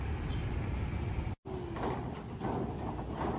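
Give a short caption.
Coach bus's diesel engine running with a deep, steady rumble as the bus drives up a steel ferry ramp.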